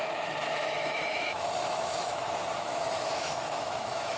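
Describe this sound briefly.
Belt sander running with a hickory axe handle pressed against the moving abrasive belt, grinding the wood down to shape.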